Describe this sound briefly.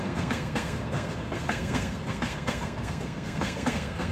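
An empty freight train of open-top wagons rolling past, its wheels clattering steadily over the rail joints.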